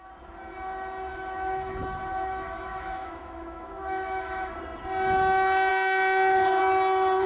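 Indian Railways three-phase electric locomotive sounding a long, single-pitched horn that grows louder as it approaches, with a short break partway. Near the end the horn's pitch drops as the locomotive passes, and the rushing noise of the passing train takes over.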